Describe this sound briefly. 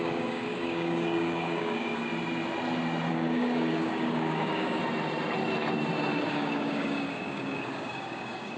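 CAF-built CPTM Série 8500 electric train pulling into a station platform, its cars running past close by as it slows. A steady high whine sits over lower humming tones that shift in pitch.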